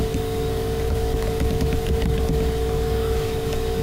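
Typing on a computer keyboard: an uneven run of key clicks as a word is typed. A faint steady hum runs underneath.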